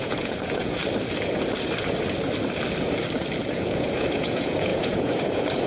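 Mountain bike riding along a dirt singletrack: steady rolling noise of the tyres on the trail, with scattered sharp clicks and rattles from the bike, the loudest about half a second in and near the end.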